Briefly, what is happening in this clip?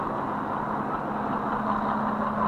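Engine running steadily, with a steady hum under it.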